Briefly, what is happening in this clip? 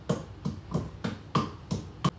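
Wooden pestle pounding garlic in a wooden mortar.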